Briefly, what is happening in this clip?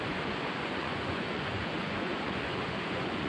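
Steady rushing of a moorland river running high and fast.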